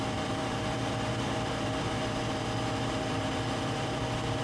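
Steady machine hum with a rush of air noise, unchanging throughout: room ventilation running.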